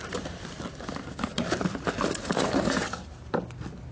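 Cardboard and plastic packaging rustling and crinkling in quick crackly bursts as hands pull accessories out of a product box, with one sharper click a little after three seconds in.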